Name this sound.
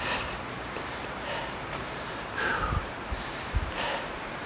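breathing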